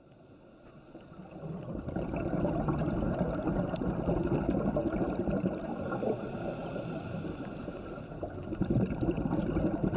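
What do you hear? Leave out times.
Steady churning water noise with a constant hum underneath.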